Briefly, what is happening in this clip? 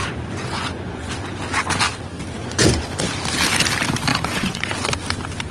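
Plastic garbage bags rustling and crinkling as gloved hands rummage through a trash bin, with a few sharp knocks as items are shifted.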